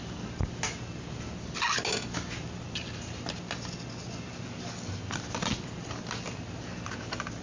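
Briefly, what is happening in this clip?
Scattered light plastic clicks and taps of audio cassette cases being handled.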